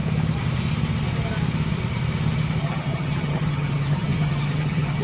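A steady low hum, with a short splash about three and a half seconds in as catfish thrash at the water's surface in a plastic barrel.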